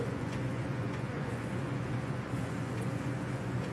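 Sausage and butter sizzling in a stainless frying pan on a portable butane burner, with a few light scrapes of the spatula, over a steady low hum of room machinery.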